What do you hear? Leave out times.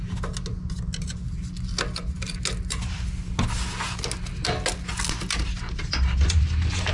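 Hand tools working on a car's starter bolts and wire connectors: a wrench clicking and clinking against metal bolts in irregular runs.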